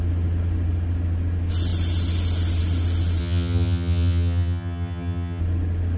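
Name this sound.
shushing voice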